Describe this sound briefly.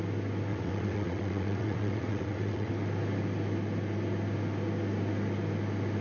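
Aircraft cabin noise in level flight: the engines run in a steady drone with a strong, unchanging low hum.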